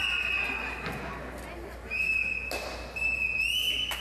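A whistle blown in several long, steady, high notes, the last one gliding up near the end, with a few sharp knocks in between.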